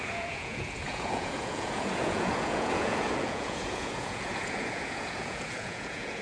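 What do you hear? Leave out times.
Small sea waves washing and breaking on the shore.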